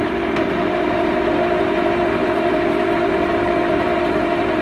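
LeBlond engine lathe running with its spindle turning and carriage engaged for a thread-cutting pass, giving a steady gear-train hum with several even tones.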